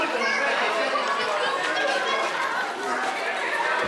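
Many wedding guests talking at once, overlapping chatter in a large banquet hall.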